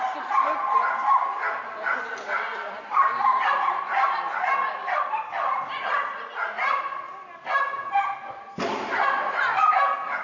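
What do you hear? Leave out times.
A dog barking and yipping over and over in quick succession, with high-pitched calls and barely a pause, while running an agility course.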